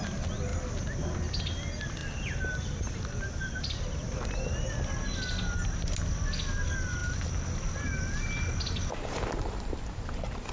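Open-country ambience: several birds calling with short whistled notes that rise and fall, over a steady high insect-like whine and a low rumble. About nine seconds in, the whine shifts higher and some brief rustling comes in.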